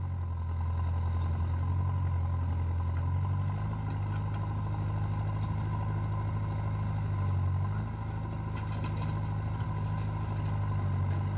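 JCB backhoe loader's diesel engine running steadily while the backhoe arm digs and swings a load. The note shifts slightly about three and a half and seven and a half seconds in.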